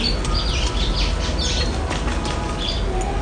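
Small birds chirping over and over in short, quick downward calls, over a steady low rumble.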